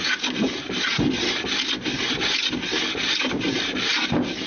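Amtech smoothing plane shaving the edge of a wooden board in repeated push strokes, its blade scraping through the wood, with a few knocks between strokes. The freshly adjusted blade is taking wide, thin shavings.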